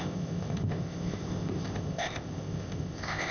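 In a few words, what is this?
pencil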